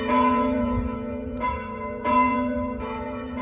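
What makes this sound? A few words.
church bell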